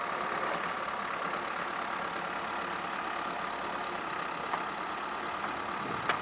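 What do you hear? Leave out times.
Case backhoe's four-cylinder diesel engine running steadily, with several sharp knocks scattered through.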